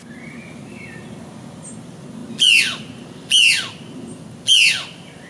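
A jay calling three times, about a second apart: loud, harsh calls that each slide steeply down in pitch. Faint chirps of other birds sound in the background.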